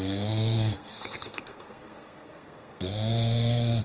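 English bulldog snoring in its sleep: two loud snores, each about a second long and about three seconds apart, with quieter breathing between.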